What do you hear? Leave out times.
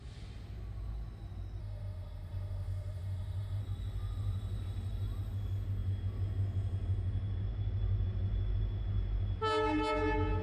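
A WDP4D diesel locomotive hauling a passenger train approaches and passes.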